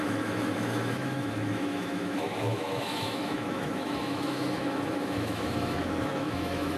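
Drill press motor running steadily while a cutter bores into a plywood disc.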